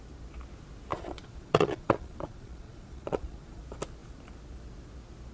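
A handful of light clicks and taps from metal tweezers picking up a thin nickel strip off a plastic work tray, the two sharpest close together about two seconds in, over a low steady hum.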